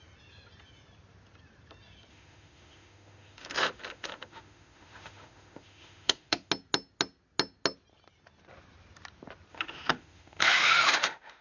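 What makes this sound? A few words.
power drill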